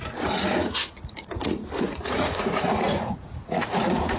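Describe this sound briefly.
Push lawn drop spreader rattling as it is wheeled along, a busy, uneven run of clicks and knocks.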